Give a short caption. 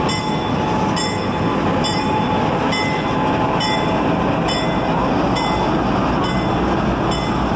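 Ex-Burlington Northern GE U30C diesel-electric locomotive.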